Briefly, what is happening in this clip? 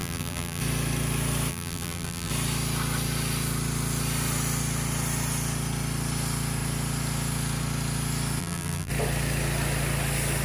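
Gasoline-engine pressure washer running steadily, the engine's constant note under the hiss of the water jet spraying a car.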